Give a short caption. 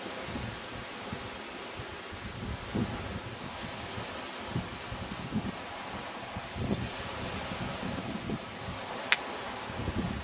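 Wind gusting on the microphone in irregular low buffets, with leaves rustling and a steady outdoor hiss.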